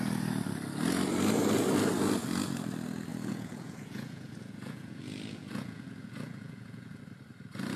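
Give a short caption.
Quad bike (ATV) engines revving and running as the four-wheelers ride around a dirt patch. The engine note swells and climbs in pitch several times.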